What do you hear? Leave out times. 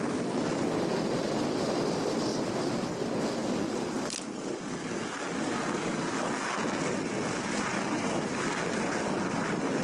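Wind rushing over the microphone of a mountain bike descending a snowmobile trail, with the steady rumble of knobby tyres rolling over packed snow.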